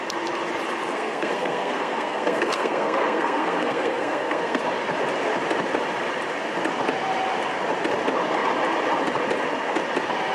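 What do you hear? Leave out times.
Alstom Citadis Dualis tram-train (SNCF class U 53500) running past close by: a steady rolling rumble of wheels on rail with scattered clicks.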